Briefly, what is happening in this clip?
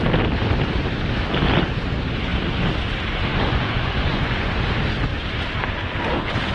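Wind buffeting an action camera's microphone as a mountain bike descends a dirt singletrack, with a steady low rumble and occasional knocks and rattles of the bike over the trail.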